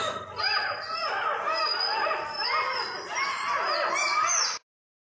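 A litter of young puppies whining and crying, many short high whimpers rising and falling over one another, which the uploader puts down to cold and hunger. The sound cuts off suddenly a little after four seconds in.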